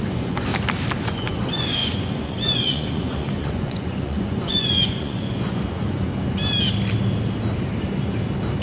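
A bird calling repeatedly: five short, high, downward-slurred notes, one every two seconds or so, over a faint low outdoor background.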